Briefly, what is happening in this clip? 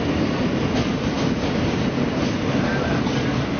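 New York City subway J train running across the Williamsburg Bridge, heard from inside the car: a loud, steady rumble of wheels on rail, with scattered clicks and clacks from the track.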